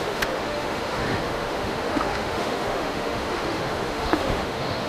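Steady rush of a flowing river's current, with a few faint ticks.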